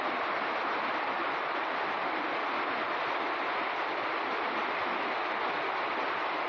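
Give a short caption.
Heavy rain falling steadily on a roof and the surrounding garden foliage: a dense, even hiss.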